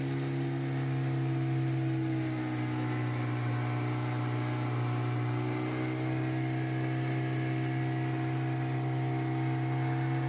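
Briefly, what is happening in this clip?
Boat engine running steadily under way.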